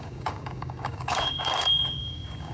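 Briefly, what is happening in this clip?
A plastic toy car clicking and knocking as it is handled and rolled along a wooden plank.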